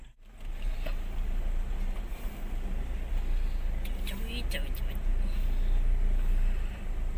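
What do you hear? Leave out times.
Inside a vehicle's cab, steady engine and tyre rumble as it drives a rough, rutted dirt track, with occasional knocks and rattles from the bumps.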